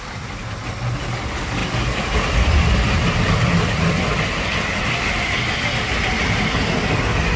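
Lego toy trains running on plastic track, the 7897 passenger train among them: a steady running noise that grows louder about one and a half seconds in as a train comes close.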